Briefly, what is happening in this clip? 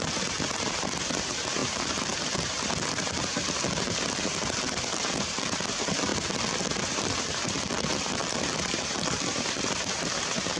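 Heavy rain falling steadily on forest leaves and branches, a dense, even crackling hiss that does not let up.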